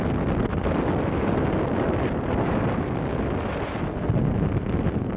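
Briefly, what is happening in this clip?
Strong wind rushing and buffeting over the camera microphone as the jumper falls fast down the tower on a guide cable, a loud, steady roar of air.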